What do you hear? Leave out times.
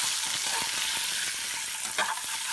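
Peeled boiled eggs sizzling steadily in hot oil in a metal pan, while a slotted spatula turns them, scraping and clicking against the pan a few times.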